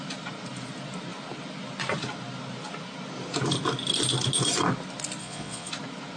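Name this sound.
sequins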